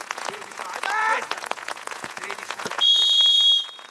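A training whistle blown once, a steady shrill blast of under a second near the end, the loudest sound here. Behind it are players' shouts and a football being kicked about on wet grass.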